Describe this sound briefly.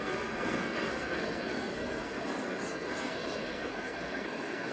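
Empty steel hopper cars of a freight train rolling past: a steady rumble of wheels on rail with thin wheel squeal and rapid clicking over the rail joints.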